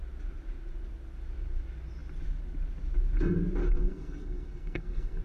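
Boots and gloved hands knocking and clanking on the rungs of a steel ladder during a climb down inside an enclosed steel shaft, with a louder ringing clank about three and a half seconds in and sharp metallic clicks after it. A steady low rumble runs underneath.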